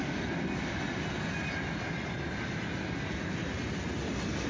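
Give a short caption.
Freight train's open gondola wagons rolling past close by at steady speed: a loud, even rumble of steel wheels on the rails.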